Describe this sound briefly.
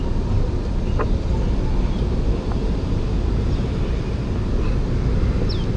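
Road traffic at a city intersection: a steady low rumble of cars passing.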